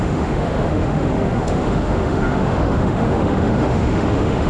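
Steady wind rumbling on the microphone over the continuous wash of surf at the water's edge.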